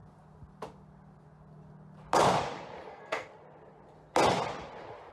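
Two loud gunshots about two seconds apart, each with a long echoing tail, most likely rifle shots from other shooters on the firing line; a shorter, sharper crack falls between them.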